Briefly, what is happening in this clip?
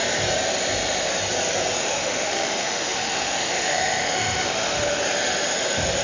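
Hair dryer running continuously at a steady speed: an even rushing blow of air and motor noise that does not change.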